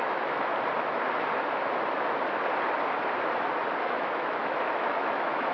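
Mountain stream flowing over rocks: a steady, even rush of water.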